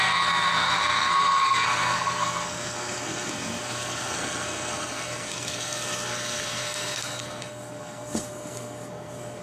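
A battery-operated Yonggary toy figure's built-in feature running: a loud, buzzing mechanical whir for about three seconds, then a fainter whir that stops about seven seconds in, followed by a few clicks as the plastic figure is handled.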